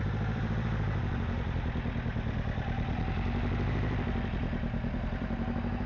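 Vehicle engine running close by at low speed, with a rapid, even pulsing beat. A short click sounds near the end.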